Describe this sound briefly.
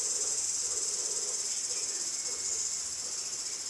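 Insects chirring steadily at a high pitch, with a fine fast pulse.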